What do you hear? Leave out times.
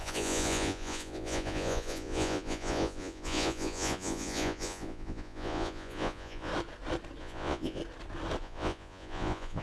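Someone biting and crunching frozen matcha ice, with a steady stream of crackly crunches.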